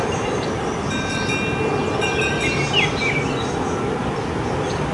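Steady outdoor background noise with birds chirping, including a short chirp about three seconds in.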